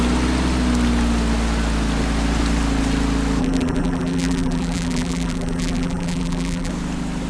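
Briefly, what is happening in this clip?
River water rushing steadily over a shallow ford, with the engines of lifted Suzuki SJ-series 4x4s running and changing revs as they crawl down the bank and through the water.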